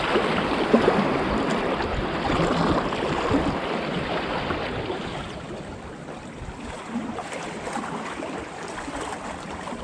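Wind buffeting the microphone over choppy water lapping against breakwall rocks, a steady rushing noise that eases off about halfway through.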